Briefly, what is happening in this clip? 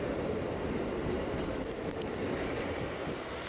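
Kotoden 1080-series electric train pulling away: after a steady hum at standstill, the traction motors whine up in pitch as it accelerates. It grows loud as it comes close, with wheels running on the rails.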